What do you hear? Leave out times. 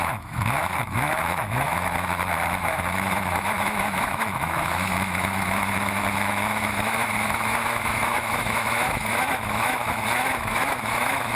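Race boat engine running flat out at racing speed, mixed with the rush of spray and wind at the stern.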